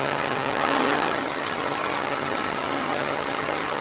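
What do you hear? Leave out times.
Steady rushing noise.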